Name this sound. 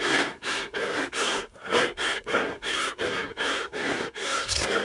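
breathing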